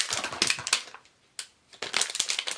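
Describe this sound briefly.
Packaging of a blind-box enamel pin being opened by hand: rapid crinkling and crackling.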